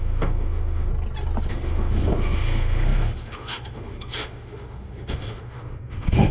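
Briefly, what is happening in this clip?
Toyota Troop Carrier's engine running with a steady low rumble, just after being topped up with oil.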